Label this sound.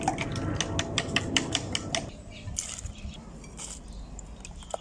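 bowl and utensil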